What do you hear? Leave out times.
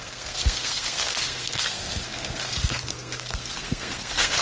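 Hand pruning saw cutting through a myrsine branch overhead, with leaves and twigs rustling.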